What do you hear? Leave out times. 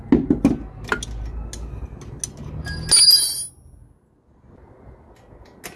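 Steel spanners clicking and knocking on a propshaft flange bolt.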